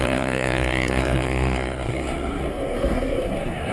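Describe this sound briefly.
YS-120 glow engine with a straight pipe, turning a 16x6 propeller on a radio-control aerobatic plane in flight.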